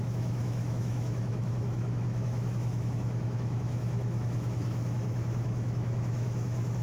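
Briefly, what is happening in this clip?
A ship's engine running: a steady low drone that does not change, with a faint hiss of wind and water over it for the first part.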